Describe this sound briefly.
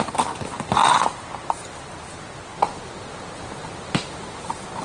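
One restless horse's hooves stamping and shifting on a rough track.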